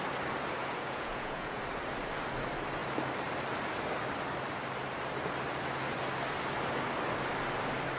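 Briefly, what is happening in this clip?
Low waves breaking and washing over a flat sandy beach.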